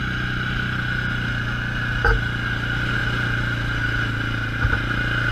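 Suzuki KingQuad 500 ATV's single-cylinder engine running steadily in low range, heard from a helmet-mounted mic. A sharp thump about two seconds in and two lighter ones near the end, which the rider puts down to the mic sitting too close to the helmet.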